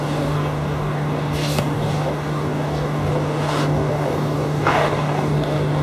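A hand tool chopping into ice: about three short dull strikes a second or so apart, the loudest about four and a half seconds in, over a steady low hum.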